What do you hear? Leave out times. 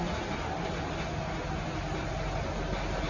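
Cabin noise of a Scania K230UB single-deck bus cruising at speed: the rear-mounted diesel's steady drone mixed with tyre and road noise on a wet road, steady throughout.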